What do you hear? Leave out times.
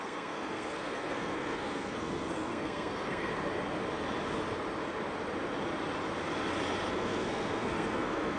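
Steady jet engine noise from Airbus A320 airliners landing and taxiing.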